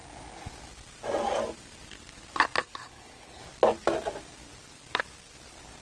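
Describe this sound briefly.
Scattered light clicks and taps with a few short scraping rustles: tools and a mixing cup handled while black color is laid into wet epoxy in a sample tray.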